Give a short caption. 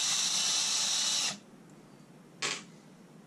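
Power drill-driver backing out screws.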